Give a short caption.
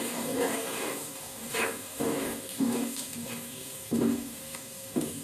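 A wooden spatula stirring and scraping spice-coated boiled egg pieces around a nonstick frying pan, in many irregular strokes, with a light sizzle of frying underneath.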